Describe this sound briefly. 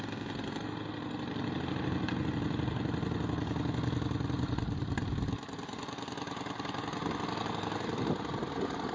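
1922 Matchless Model H motorcycle's V-twin engine running as the sidecar outfit rides away, turns and comes back past.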